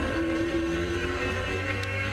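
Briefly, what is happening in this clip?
Pro Late Model race car's V8 engine running at racing speed.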